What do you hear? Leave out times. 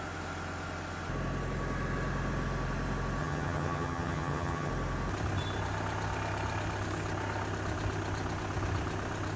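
Bobcat S450 skid steer's diesel engine running steadily.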